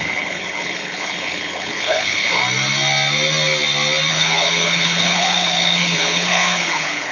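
Chainsaw running, speeding up to high revs about one and a half seconds in and held there for about five seconds before dropping back near the end.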